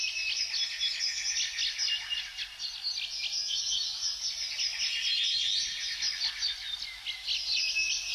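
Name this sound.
birds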